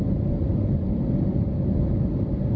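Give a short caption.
Steady cabin drone of an Airbus A320neo in flight, heard from a window seat over the wing: engine and airflow noise that is loud and low, with a steady hum running through it.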